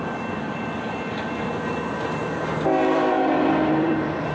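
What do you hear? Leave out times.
Diesel freight locomotive horn sounding four blasts as the train nears a level crossing, the last one held longest, over the steady rumble of the approaching train.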